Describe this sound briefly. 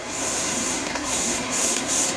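E-cigarette atomizer sizzling steadily as its coil heats freshly dripped clear VG: a constant hiss whose sharper top flickers on and off.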